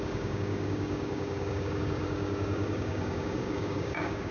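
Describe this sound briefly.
Steady machine hum of café equipment.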